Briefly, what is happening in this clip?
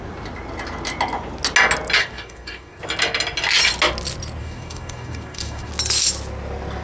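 A steel lifting chain rattles and clinks in several short bursts as it is unhooked from forklift forks.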